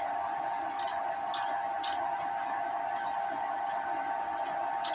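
A few light, sharp clicks from a Lux Pendulette clock's carved case and movement being handled and fitted together, over a steady faint hum.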